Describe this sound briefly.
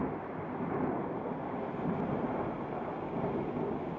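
Rolling thunder.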